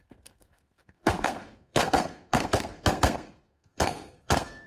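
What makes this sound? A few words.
pistol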